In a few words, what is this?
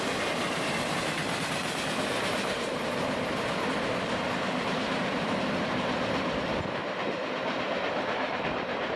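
freight train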